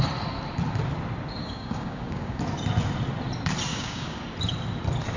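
Volleyball being played: a series of sharp slaps as the ball is struck by hands and forearms or hits the court, roughly a second apart, echoing in a large hall.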